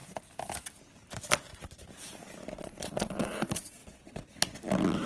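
Small cardboard mailer box being handled and pulled open: scattered scrapes, taps and rustles, with the loudest sharp rip as the flap comes open near the end.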